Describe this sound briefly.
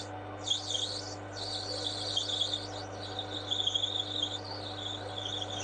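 Metal lathe running with a steady motor hum while the turning tool takes a light finishing cut along a brass bar.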